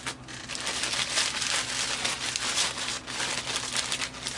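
Clear plastic zip-top bag crinkling and rustling steadily as it is squeezed and pressed closed around a bundle of sewing machine belts.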